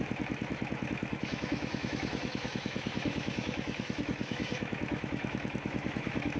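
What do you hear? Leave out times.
Engine-driven homemade circular-saw sawmill running with a steady, rapid throb.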